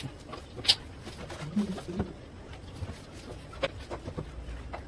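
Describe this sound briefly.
Scattered sharp clicks and knocks of a PVC ceiling panel being handled and pushed up into the ceiling frame.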